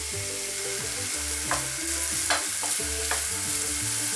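Diced carrots, zucchini and peppers sizzling in a frying pan while a wooden spatula stirs them, with a few sharp knocks of the spatula against the pan in the middle.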